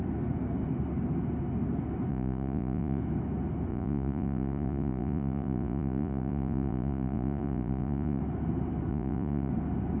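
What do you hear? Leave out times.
Steady cabin noise of a jet airliner in flight, heard from a window seat by the wing: a dense, low, unchanging drone of engines and airflow.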